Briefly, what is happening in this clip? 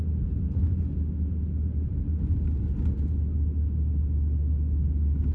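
Scania Irizar Intercentury coach's diesel engine and road noise heard from inside the cabin while driving.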